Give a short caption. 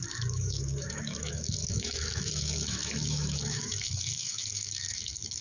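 Oil sizzling and crackling in a tiny clay pot as pieces of fish deep-fry over a small wood fire.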